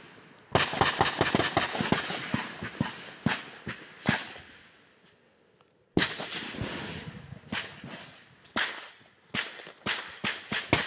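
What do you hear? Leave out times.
Exchange of small-arms gunfire from both sides.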